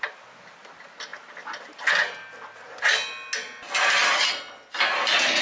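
Metal clanking, scraping and rattling as the locking pin of a hitch-mounted motorcycle carrier is pulled and its slotted metal loading ramp is slid out: a handful of loud ringing clatters from about two seconds in.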